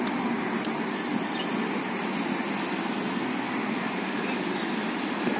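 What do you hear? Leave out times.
Football being kicked on an artificial-turf pitch: sharp knocks.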